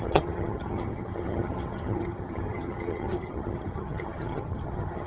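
Cat eating dry kibble from a ceramic bowl: faint crunching and small clicks, with one sharper click about half a second in.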